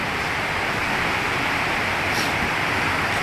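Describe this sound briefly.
A steady, loud hiss of even noise.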